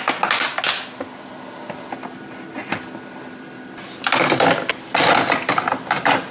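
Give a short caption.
Kitchen prep handling: several spells of rustling and clattering from plastic food packaging and a plastic container.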